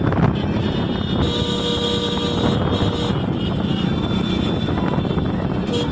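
A pack of motorcycles riding together, their engines making a steady, loud, mixed drone.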